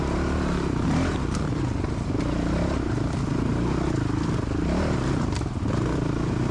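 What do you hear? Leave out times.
Honda CRF450L's single-cylinder four-stroke engine running along a rocky trail, its pitch rising and falling as the throttle is opened and closed. Occasional knocks and clatter come from the bike going over rocks and roots.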